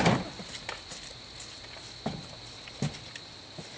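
A loud clatter at the start, then two lighter knocks about two and three seconds in, of gear being handled at the bed of a Polaris utility vehicle. A steady high insect trill runs underneath.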